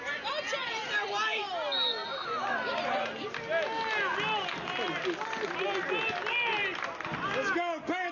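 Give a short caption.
Many voices talking and calling out at once: overlapping crowd chatter from spectators and players around a soccer field, with no single voice clear.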